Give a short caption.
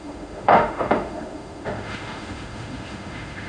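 Kitchen handling sounds: dishes, a plate and a pot clinking and knocking, now and then, with a short spell of running water at a stainless steel sink as vegetables are rinsed.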